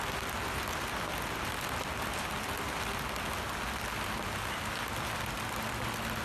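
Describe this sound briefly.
Steady rain falling onto standing water: a continuous even hiss, dotted with many small ticks of individual drops hitting the surface.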